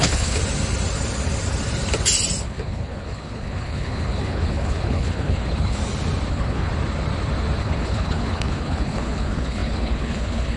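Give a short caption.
Scania R tractor unit's Euro 6 diesel engine idling steadily, heard from inside the cab.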